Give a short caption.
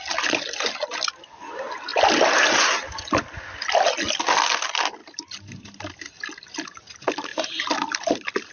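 Hands crumbling a dry mud bar in a tub of water: irregular splashing and sloshing mixed with gritty crumbling as the soaked bar breaks apart.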